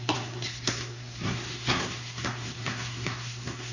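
Deodorant being rubbed onto an underarm: a series of short rubbing strokes, over a faint steady low hum.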